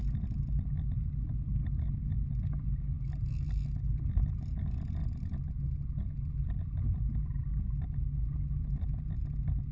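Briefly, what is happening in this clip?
Steady low rumble of the fishing boat's engine running.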